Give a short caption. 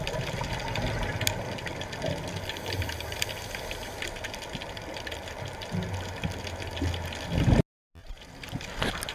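Underwater sound of a scuba diver's breathing.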